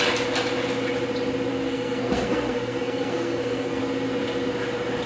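Motor of a potter's wheel humming steadily as it spins, with soft wet rubbing of hands on the clay vase at the start and again about two seconds in.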